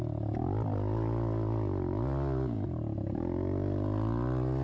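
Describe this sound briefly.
Honda CRF150F single-cylinder four-stroke dirt bike with its stock exhaust baffle removed, pulling away and ridden hard. The engine pitch climbs and drops again and again with the throttle.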